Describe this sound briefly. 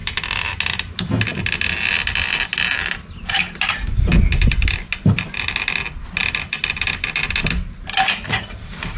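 Manual caulking gun squeezed repeatedly to push silicone sealant out around a cable entry, its trigger and plunger rod clicking and clacking at irregular intervals, with a few louder knocks.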